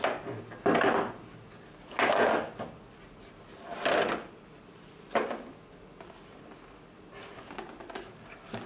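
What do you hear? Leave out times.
A coin rolling and sliding along the channels of a cardboard maze box as it is tilted, knocking against the cardboard walls.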